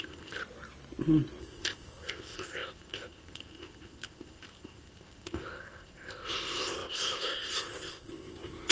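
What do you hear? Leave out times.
Close-miked eating sounds: wet chewing and mouth clicks from eating sauce-coated seafood boil.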